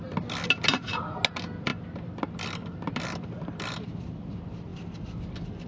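Socket ratchet clicking in quick irregular runs as it turns out the small 3/8-inch bolts holding a porcelain RV toilet bowl to its base; the clicking dies down about four seconds in.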